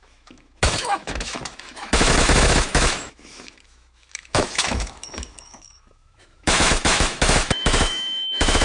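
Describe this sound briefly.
Several loud volleys of rapid automatic gunfire from a film soundtrack's shootout.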